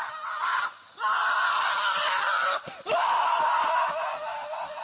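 A person screaming over and over: three long, loud screams with short breaths between, the last fading away near the end.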